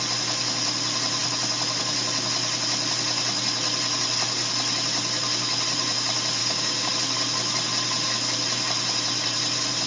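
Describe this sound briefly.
Metal lathe running steadily while parting off a copper-alloy exhaust valve seat from bar stock.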